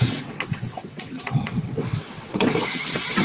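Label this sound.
fishing reel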